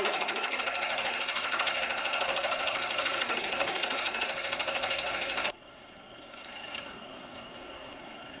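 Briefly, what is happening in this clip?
Scroll saw running steadily, its fine blade cutting through quarter-inch oak.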